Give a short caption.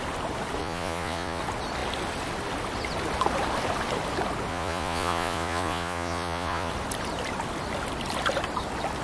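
Lake water lapping and splashing gently: a steady wash dotted with many small, irregular splashes.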